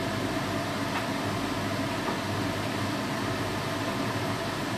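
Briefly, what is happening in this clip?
Steady fan-like whooshing with a faint hum, unchanging throughout.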